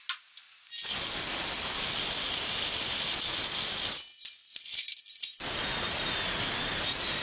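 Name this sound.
angle grinder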